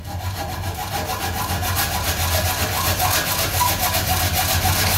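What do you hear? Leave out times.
Small hacksaw cutting through brass tubing held in a bench vise, a fast steady back-and-forth metal scraping.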